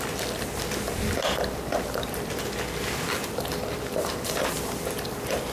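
A Cane Corso gnawing on a giant knotted chew bone: scattered crunches and bites with short pauses, the loudest a little under one and a half seconds in.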